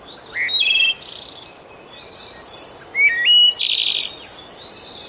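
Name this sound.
bird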